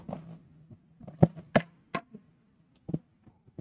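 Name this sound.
microphone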